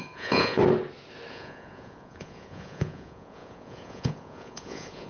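Two sharp knocks near the start, then faint, scattered scrapes and taps of a large metal spoon cutting into baked crumble topping in a foil tray.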